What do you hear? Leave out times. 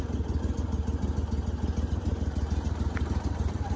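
A boat motor idling steadily at low speed, a loud continuous low rumble as the boat creeps along the net line.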